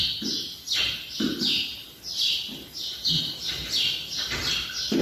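Whiteboard marker squeaking on the board as a word is written: a run of short, high squeaks, about two or three a second.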